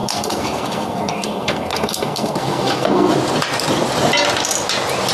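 A plastic spoke protector disc on a bicycle rear wheel being snapped apart and pulled off by hand. It gives an irregular string of sharp cracks and clicks, the loudest about three seconds in.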